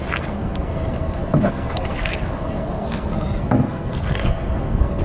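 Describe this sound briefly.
A canoe being paddled: irregular paddle strokes splashing and dripping, with occasional knocks against the hull, over a low wind rumble on the microphone.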